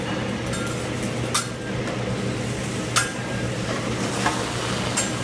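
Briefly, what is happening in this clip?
A hibachi chef's metal utensils striking, tapping and scraping on a steel teppanyaki griddle, in irregular sharp clinks, with food sizzling. A steady low hum runs underneath.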